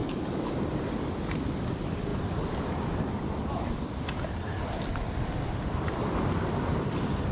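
Ocean surf washing over a rock ledge, with wind buffeting the microphone: a steady rushing noise.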